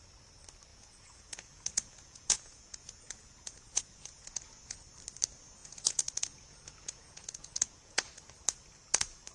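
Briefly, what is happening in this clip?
Small wood campfire crackling.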